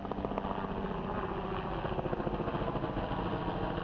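Helicopter flying overhead, its rotor beating in a rapid, steady chop.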